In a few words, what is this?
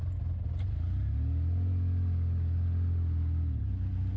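UTV engine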